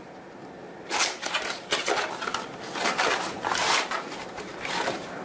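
A cardboard product box being opened by hand: the flaps pulled open and the card rustling and scraping in irregular bursts from about a second in.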